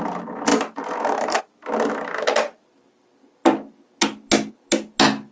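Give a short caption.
Small magnetic balls clicking and snapping together as strips of them are joined into a flat plate and stacked into columns. Quick runs of clicks and a rattling patter come first.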